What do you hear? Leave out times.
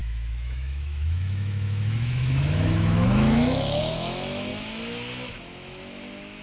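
BMW E90/E92 M3's 4.0-litre V8 through the M Performance exhaust system, being revved.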